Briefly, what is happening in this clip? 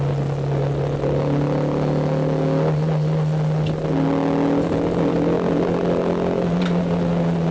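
Toyota 4A-GE twin-cam four-cylinder engine heard from inside the cabin of an AE92 Corolla on the move.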